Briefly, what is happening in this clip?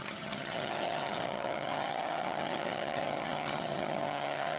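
Off-road race trucks' engines revving on a dirt track, their pitch repeatedly rising and falling, with several louder surges as they pass.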